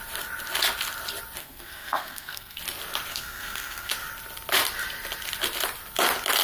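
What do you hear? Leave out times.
Plastic foam packaging wrap crinkled and pulled open by hand: irregular rustling and crackling, with several sharp louder crackles.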